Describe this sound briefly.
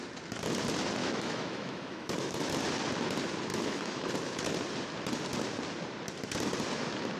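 Fireworks display: aerial shells bursting with sharp bangs one after another, each trailing off in crackle.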